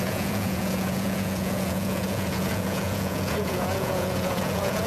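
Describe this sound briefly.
Tracked rice combine harvester running steadily while it cuts, with a steady low engine drone.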